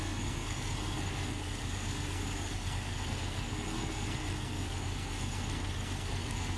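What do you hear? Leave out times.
Heavy crawler excavators' diesel engines running steadily under working load.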